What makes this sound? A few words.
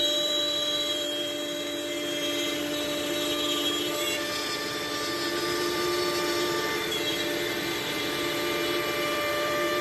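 CNC router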